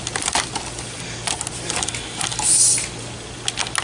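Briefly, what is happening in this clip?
Scattered small clicks, taps and rustles of a knitted sweater being handled on a laptop keyboard.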